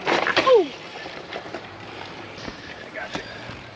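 A short shout falling in pitch, then a steady rushing noise of BMX tyres rolling on a concrete skatepark bowl, with a few faint clicks.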